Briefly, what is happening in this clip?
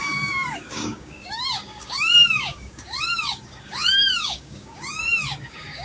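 Newborn kittens mewing: about nine short, high calls that each rise and fall.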